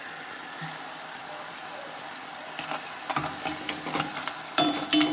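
Yum yum dough frying in hot oil, a steady sizzle. From about three seconds in, a metal utensil clinks and scrapes against the pot as the pieces are turned, with a short ringing note near the end.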